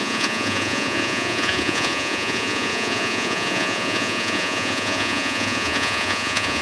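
Small electric blender jar running steadily at speed, its blade grinding fresh coriander, green chilies and garlic into a chutney, with a constant whine over the grinding. The motor cuts off just before the end.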